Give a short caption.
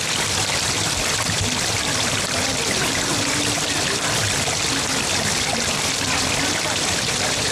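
Water pouring steadily over the rocks of a small garden waterfall, a continuous splashing trickle.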